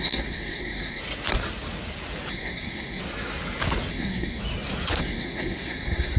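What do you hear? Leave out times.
Knife blade cutting into a wooden stick while whittling: a few short, sharp cuts at irregular gaps.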